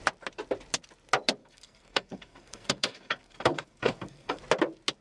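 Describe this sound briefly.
Large hailstones striking a car's body and glass.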